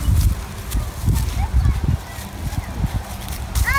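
Footsteps crunching on dry corn stalks and straw on a dirt path, irregular, with low thuds on the microphone. A young child's voice starts just before the end.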